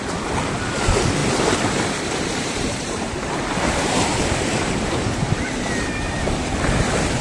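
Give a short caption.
Sea waves washing onto the shore in a steady wash with a few swelling surges, with wind rumbling on the microphone.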